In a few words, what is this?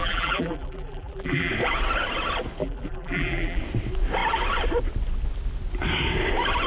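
fishing reel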